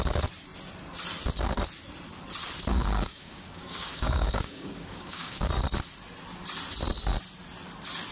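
Automatic mask-making machine's ear-loop spot-welding station cycling steadily, with a burst of mechanical noise and high hiss about every second and a half.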